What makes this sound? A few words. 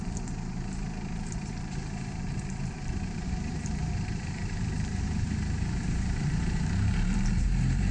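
vehicle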